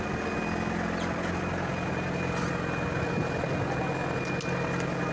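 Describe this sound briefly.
Fishing boat's inboard engine running steadily, a constant low drone.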